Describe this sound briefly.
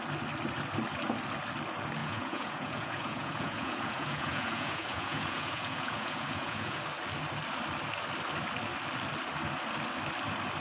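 Minced mutton bubbling and sizzling in its own juices and oil in a wok over full flame, a steady bubbling as the water boils off.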